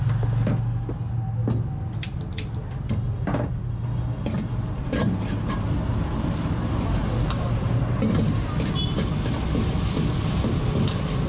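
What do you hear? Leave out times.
Noodles sizzling in a large steel wok while a long-handled metal ladle stirs and scrapes them, with repeated clanks of the ladle against the wok. A steady low hum runs underneath.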